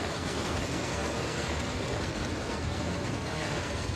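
Moving passenger train heard from inside a carriage: steady noise of wheels running on the rails.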